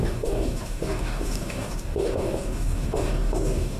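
Marker pen writing on a whiteboard: a series of short, irregular strokes as letters and symbols are drawn.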